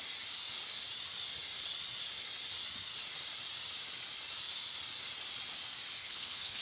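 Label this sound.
steam spray gun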